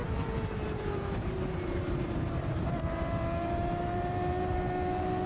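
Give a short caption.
Onboard sound of a racing sidecar's engine at racing speed.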